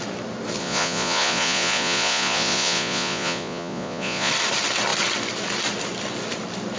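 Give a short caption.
Plastic bubble wrap crinkling and crackling in irregular bursts as a ferret scrabbles and rolls about on it.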